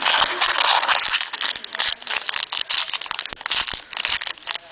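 Foil wrapper of a trading-card pack crinkling and crackling as it is torn open, a dense run of sharp rustles and crackles.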